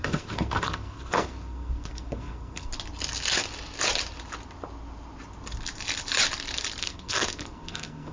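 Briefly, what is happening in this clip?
Foil trading-card packs of Donruss Optic basketball being torn open one after another.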